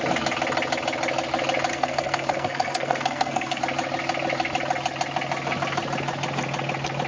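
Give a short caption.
Volvo Penta marine diesel cold start.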